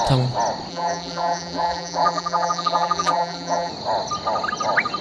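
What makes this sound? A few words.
frogs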